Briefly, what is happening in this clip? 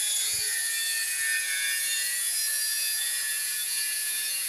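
Electric angle grinder running with its disc pressed against metal.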